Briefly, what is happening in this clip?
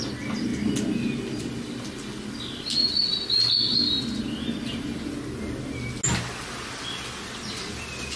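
Small birds chirping in short bursts, several times, over a low steady background hum, with a few light sharp taps.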